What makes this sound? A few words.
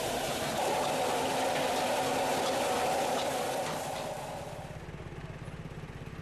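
wok burner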